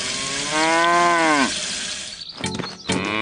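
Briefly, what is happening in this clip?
Cattle mooing.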